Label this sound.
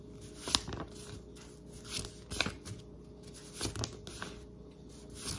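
flashcards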